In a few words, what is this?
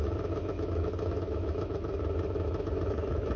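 snowmobile engine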